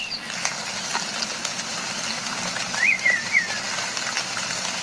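Jungle ambience: a steady hiss of falling water, with a bird calling a short run of notes about three seconds in.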